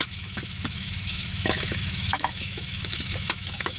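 Wet clay being slapped and pressed by hand into wooden brick moulds: wet squishing with several sharp slaps and knocks, over a steady low hum.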